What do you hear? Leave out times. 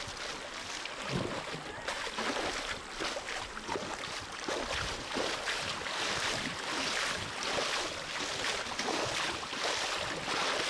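River water rushing and splashing close to the microphone as an inner tube rides the current, with constant crackling spatter.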